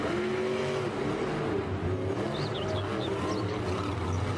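Grave Digger monster truck's supercharged V8 engine running loud as the truck drives across the dirt arena floor.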